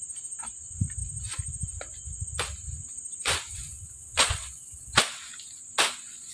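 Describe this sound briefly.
Sharp chopping strikes from a machete cutting through grass and stems.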